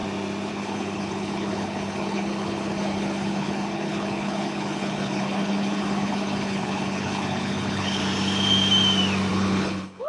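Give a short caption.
Concrete mixer truck's diesel engine running steadily under load as it manoeuvres.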